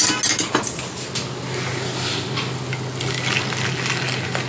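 A few light clicks of a stainless steel pot being handled, then thickened milk pouring from the pot into a steel bowl with a soft liquid sound.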